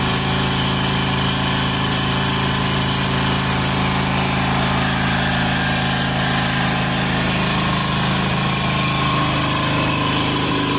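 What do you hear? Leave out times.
186FA single-cylinder air-cooled diesel engine running steadily on filtered waste vegetable oil.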